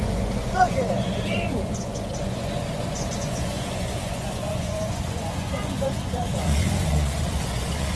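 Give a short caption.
Classic cars driving slowly past one after another, their engines running, with people talking in the background.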